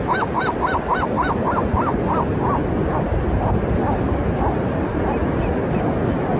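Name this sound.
seagull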